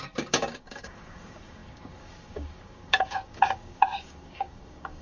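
A serving utensil knocking and scraping against a small metal saucepan as food is spooned out onto a plate: a quick cluster of clinks at the start, then a run of about half a dozen short, ringing taps about three seconds in.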